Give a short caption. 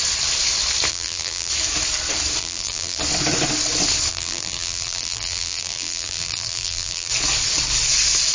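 Fish pieces frying in hot oil in a steel kadai: a steady sizzle, with scrapes and taps of a metal spatula as the pieces are turned.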